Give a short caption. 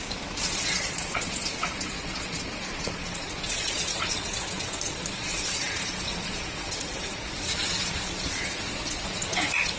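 Batter-coated chicken pieces deep-frying in hot oil in an iron kadai.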